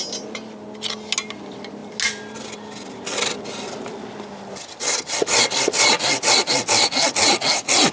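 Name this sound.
hand saw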